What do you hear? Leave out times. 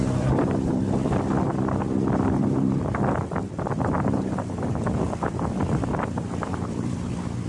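Passenger boat's engine running steadily with a low hum.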